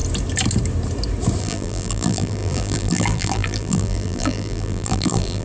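Wet hands being rinsed in a jug of water to get sticky glue slime off them: faint, irregular drips, splashes and squelches.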